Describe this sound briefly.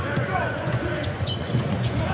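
Live college basketball game sound in an arena: a ball bouncing and short sneaker squeaks on the court over crowd voices.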